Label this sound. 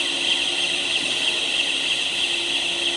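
transfer cart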